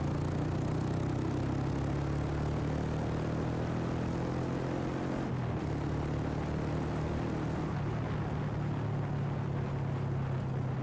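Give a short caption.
Honda Monkey 125's single-cylinder four-stroke engine running under way, its note rising and falling with the throttle.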